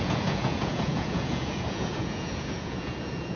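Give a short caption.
Freight train of covered hopper cars, ending with a passenger car, rolling past close by: steady rumble and rattle of steel wheels on the rails.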